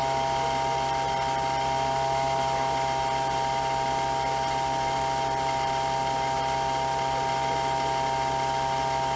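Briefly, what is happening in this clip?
Steady electrical or motor hum with several steady whining tones over it, unchanging throughout.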